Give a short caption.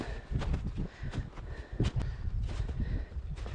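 Hiking boots crunching and kicking steps into firm, suncupped snow, with trekking poles planted alongside, in an irregular run of footfalls over a low, uneven rumble.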